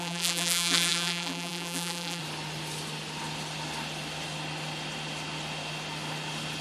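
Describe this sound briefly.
Automatic CNC wire straightening and cutting machine running.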